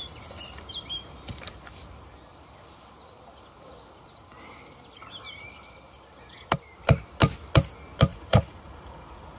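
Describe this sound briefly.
Hand axe chopping into a yew branch.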